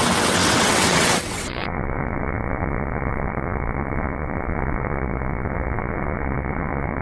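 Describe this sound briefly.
Steady rush of river water.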